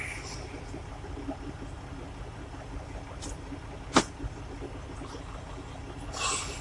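Low steady rumble of the truck's engine running, heard inside the cab, with one sharp click about halfway through.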